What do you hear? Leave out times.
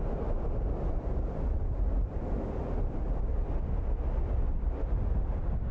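Rushing air buffeting a microphone on an aircraft in flight: a loud, steady, low rumble with no clear engine tone.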